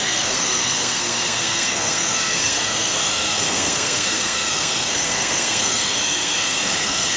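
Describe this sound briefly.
Angle grinder with a cutoff disc cutting and grinding a steel hammer head clamped in a vise.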